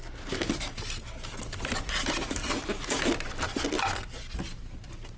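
Styrofoam packing blocks and cardboard being handled while a box is unpacked: irregular rubbing, rustling and light knocks, with a sharper knock about three and a half seconds in.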